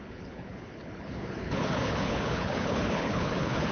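Floodwater rushing through open sluice gates: a steady rush of churning water that turns suddenly louder about one and a half seconds in. It is flood discharge from a lake filled to capacity by heavy rain.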